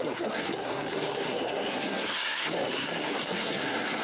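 Engine of a small Mahindra mini truck running as the truck drives slowly past close by, a steady engine-and-tyre noise.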